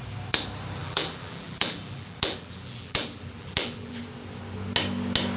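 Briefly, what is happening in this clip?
Hammer tapping a ball bearing onto a freshly turned steel shaft.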